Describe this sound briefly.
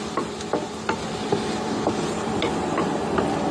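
Wooden spatula tapping and scraping against a nonstick wok while stirring a black bean and oyster sauce.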